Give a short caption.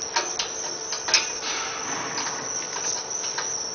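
Hands pressing wet yellow clay into the door seam of a carbonization furnace, heard as scattered soft taps and clicks, over a steady high-pitched whine.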